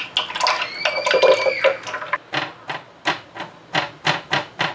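Liquid rice-flour batter pouring through a wire-mesh sieve into a tall plastic jug. After about two seconds this gives way to a spoon scraping and pressing the lumps against the sieve mesh, about four strokes a second.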